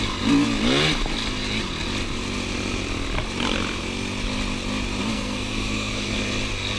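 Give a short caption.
KTM 250 EXC-F enduro motorcycle's single-cylinder four-stroke engine running under the rider's changing throttle.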